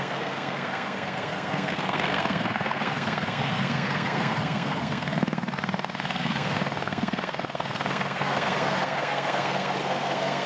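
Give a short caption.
Twin-turboshaft AH-64 Apache attack helicopters flying low overhead.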